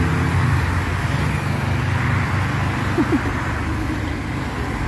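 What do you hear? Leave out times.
Road traffic.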